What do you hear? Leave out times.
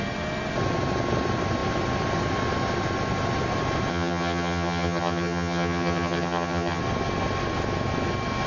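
Steady helicopter noise heard from on board, a dense drone with fixed tones.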